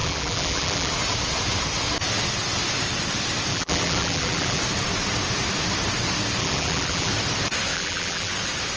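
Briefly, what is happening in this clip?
Coffee bean color sorter running: a steady, loud hiss of machine noise, with a single sharp click late on.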